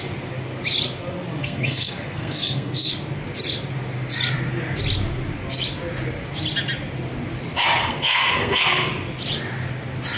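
Small birds at a nest chirping repeatedly in short, high notes over a steady low hum. About seven and a half seconds in come three louder, lower calls in quick succession.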